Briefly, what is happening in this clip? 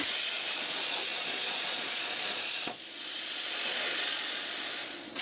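CNC plasma cutter torch cutting sheet steel.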